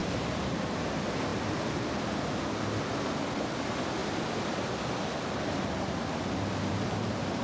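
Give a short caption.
Torrential tropical rain pouring down in a steady, dense hiss, as a storm floods the streets.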